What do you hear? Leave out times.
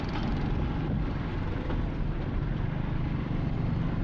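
Motorcycle engine and busy street traffic heard from the rider's seat while riding slowly through a crowded, wet street: a steady low rumble.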